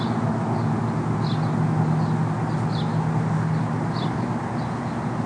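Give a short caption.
A small bird chirping faintly.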